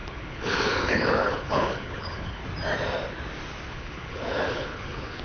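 Close, shaky human breathing: four soft, airy breaths about a second apart, sniffly and emotional.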